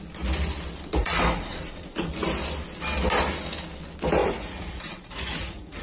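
Metal spoon stirring peanuts dry-roasting in a metal kadhai: repeated scraping strokes about once a second, the nuts rattling and rustling against the pan. The stirring stops near the end.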